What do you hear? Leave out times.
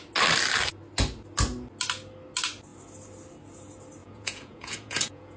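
A run of sharp taps and clicks from food preparation in a kitchen, as utensils, bottles and containers are handled on a countertop.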